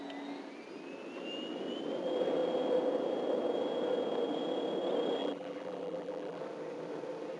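Jet airliner engines whining, rising in pitch and growing louder as they spool up, then holding steady over a rushing noise. The sound cuts off suddenly about five and a half seconds in, leaving a lower, steady cabin hum.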